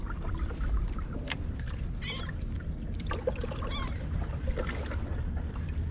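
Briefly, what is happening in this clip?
Steady low wind and water rumble around a kayak.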